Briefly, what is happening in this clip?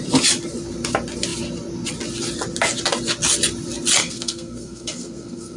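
Small paper scraps handled by hand and pressed onto a card while gluing.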